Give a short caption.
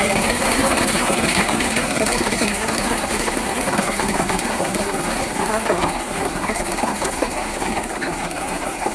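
Tractor engine running steadily, a continuous mechanical sound with no breaks.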